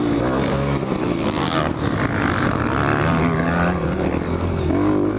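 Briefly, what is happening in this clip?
Honda CRF230F's air-cooled single-cylinder four-stroke engine ridden hard on a dirt track, its pitch climbing and falling over and over through throttle and gear changes. Heard from a helmet-mounted camera, with wind noise over the engine.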